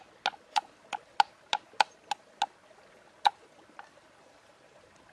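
Knife chopping through a hard cake of palm sugar on a wooden chopping board: a quick run of sharp knocks, about three a second, then one more knock after a short pause.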